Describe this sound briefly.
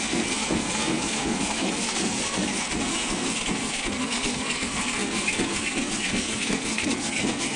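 Aerosol can dome making line running: a rapid, steady clatter of the machinery and its conveyors carrying can domes.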